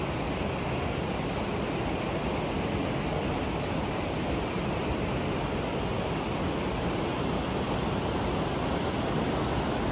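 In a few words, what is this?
river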